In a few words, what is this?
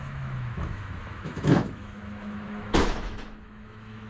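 vehicle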